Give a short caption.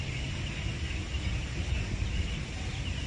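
Steady outdoor ambience: a dense, continuous high chatter over a low rumble.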